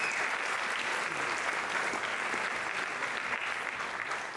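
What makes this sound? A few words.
applause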